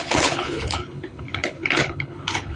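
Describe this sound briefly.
A cat chewing crunchy Dreamies treats, a quick irregular run of small crunches and clicks.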